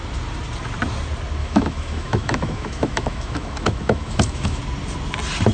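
Hands handling plastic car boot trim panels: about ten sharp clicks and taps, the loudest near the end, over a steady low hum.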